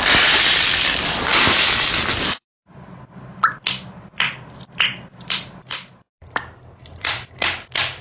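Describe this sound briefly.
Hands squeezing and kneading slime in a run of short clips.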